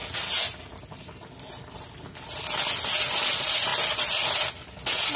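Hand pepper grinder being twisted over a pan of soup, crunching peppercorns with a rough, crackly grinding noise. It comes in bursts: a short one about half a second in, a long one from about halfway, and a brief one near the end.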